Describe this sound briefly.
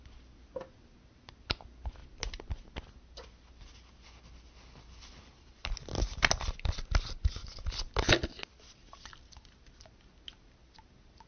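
Close-up handling of nail soak-off supplies.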